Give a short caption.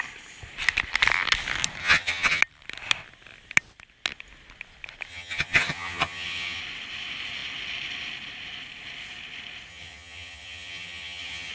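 Snowkiting ride over stiff snow.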